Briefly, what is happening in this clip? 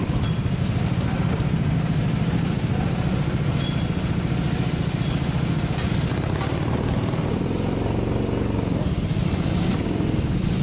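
Rental go-kart's small single-cylinder engine, heard on board, running continuously with its note changing as the throttle is opened and eased.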